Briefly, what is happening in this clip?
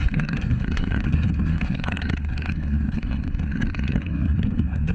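Steady wind buffeting on the microphone of a mountain bike descending a rough dirt trail, mixed with the rumble and small rattles and clicks of the knobby tyres and bike over the ground.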